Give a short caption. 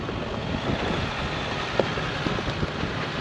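Four-wheel-drive vehicle's engine running steadily as it drives slowly along a rocky trail.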